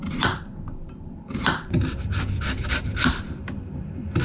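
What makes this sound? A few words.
knife chopping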